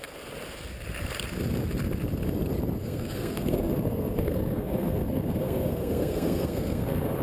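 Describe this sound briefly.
Wind rushing over the camera microphone of a skier going down a groomed piste.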